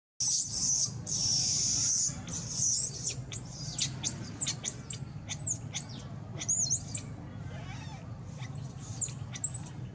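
Baby macaque screaming in distress: a string of shrill, high-pitched cries that rise and fall, about one or two a second. The cries are a hungry infant calling for its mother.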